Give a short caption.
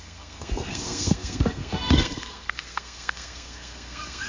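Voices shouting out on a soccer field: a few faint calls.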